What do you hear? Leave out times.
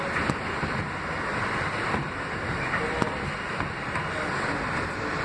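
R160B subway car running on elevated track, heard from inside the car: a steady rumble of wheels on rails with a few sharp clicks.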